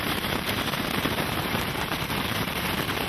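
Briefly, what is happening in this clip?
Steady rumbling wind and road noise heard from inside a moving vehicle.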